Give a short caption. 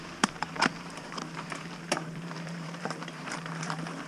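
Mountain bike riding on dry dirt singletrack: knobby tyres crunching over loose soil, leaves and twigs.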